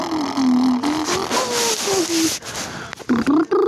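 A person's voice making drawn-out, raspy wordless sounds that slide up and down in pitch, with a few short louder bursts near the end.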